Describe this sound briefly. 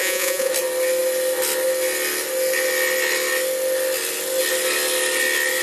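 Electric scroll saw running, its reciprocating blade cutting through a wooden board with a steady hum and rasp.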